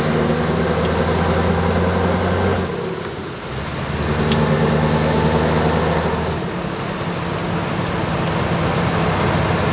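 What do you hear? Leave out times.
Scania R 500's V8 diesel engine with open high exhaust pipes pulling the truck away, heard from inside the cab.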